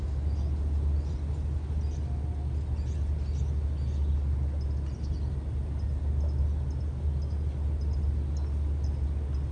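Steady low rumble, with faint short high chirps from birds scattered throughout.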